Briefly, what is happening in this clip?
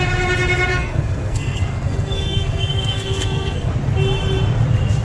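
Busy street traffic: a steady low engine rumble with vehicle horns honking.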